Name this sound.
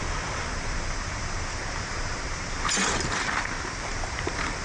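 river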